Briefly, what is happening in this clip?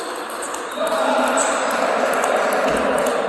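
Table tennis rallies: the ball clicking back and forth off the bats and the table in a large sports hall, with voices in the background.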